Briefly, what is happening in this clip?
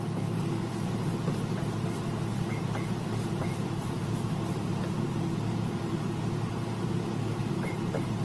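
A steady low mechanical hum, even and unchanging, with a few faint scrapes and clicks of a wooden spatula stirring food in a nonstick wok.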